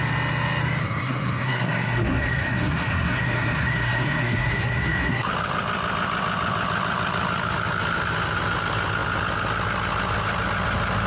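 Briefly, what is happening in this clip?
2006 Ford F-250 Super Duty engine running steadily at idle.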